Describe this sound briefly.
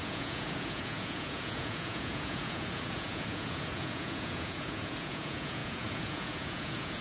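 Heavy rain pouring steadily in a thunderstorm, with scattered sharper ticks of individual drops.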